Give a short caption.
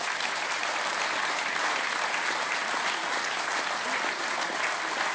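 A hall full of people applauding steadily.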